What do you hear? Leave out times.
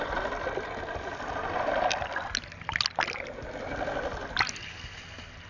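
Water bubbling and gurgling as heard through a camera held underwater, muffled, with a few sharp clicks and splashes.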